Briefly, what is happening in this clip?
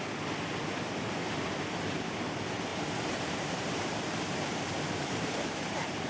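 Neergarh Waterfall cascading down rock into a pool: a steady, unbroken rush of falling water.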